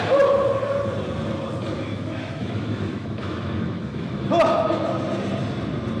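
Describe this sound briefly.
An air rower's fan whirring, winding down and fading out as the rowing stops, with a man's exhausted breathing and grunts after a hard max-calorie row.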